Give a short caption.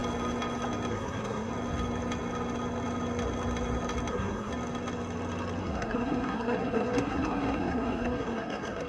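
Drill press running with a steady motor hum as a twist drill bit bores holes through steel from a truck leaf spring.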